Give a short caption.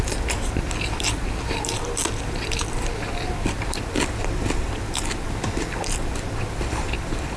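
Close-miked chewing of a mouthful of soft Bombay duck (lote fish) jhuri with rice, full of irregular sharp wet mouth clicks, over a steady low hum.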